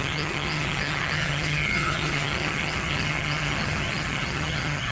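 Outdoor ambience: a high, even chirp repeating about three times a second, a few short whistled bird calls, and a low steady rumble underneath.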